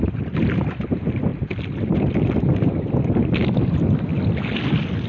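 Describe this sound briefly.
Wind buffeting the microphone over the wash of sea waves against a small wooden outrigger boat, with scattered light knocks.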